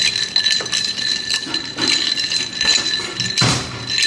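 Ice cubes clinking and rattling against the sides of a drinking glass as a straw stirs them, a run of small irregular clinks.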